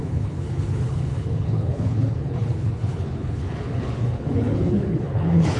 Ak., Bogotá, Colombia - El Tintal Library
In this ambience you can hear what it feels like to be inside the El Tintal Library, you are able to hear someone passing book's pages, people talking, arranging books and moving chairs, also, since it's next to an avenue you can hear some cars' horn.
Región Andina, Colombia